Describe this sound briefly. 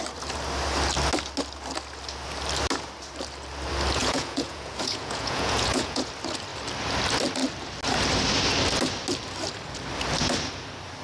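Repeated sharp knocks of a partly filled plastic water bottle being flipped and landing on a wooden skateboard deck, over wind gusting on the microphone.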